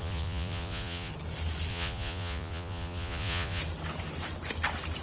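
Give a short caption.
A steady high-pitched insect chorus drones throughout.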